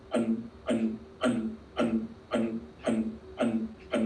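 A woman doing Kapalabhati breathing: sharp, forceful pumping exhalations, each with a short voiced 'and', in a steady rhythm of a little under two strokes a second, about eight in all.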